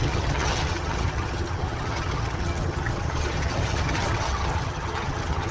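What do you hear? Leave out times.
Wind rushing and buffeting through the open front windows of a Swift Select 122 motorhome on the move, over a steady low road and engine rumble.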